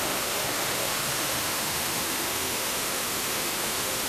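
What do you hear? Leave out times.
Dirt bike engine running at speed, its revs dipping and climbing again a few times, under a heavy wind rush on a handlebar-mounted phone's microphone.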